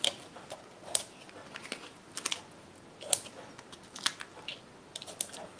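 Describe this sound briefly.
Foam adhesive dimensionals being peeled off their backing sheet and pressed onto the back of a cardstock panel: an irregular scatter of small sharp clicks and ticks.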